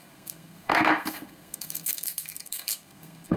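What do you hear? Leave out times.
Pliers cutting and prying the nickel connecting strips off laptop-battery 18650 lithium-ion cells, with cells clinking against each other: irregular metallic snips, clicks and scraping.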